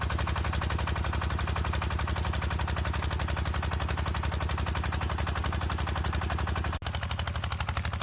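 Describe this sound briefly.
Engine of a crawler rotary tiller running steadily under load while its tines churn soil, with a fast, even pulsing.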